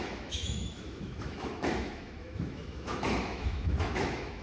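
Squash rally: the ball cracking off racquets and the walls, a sharp hit every second or so, with players' footfalls thudding on the court floor.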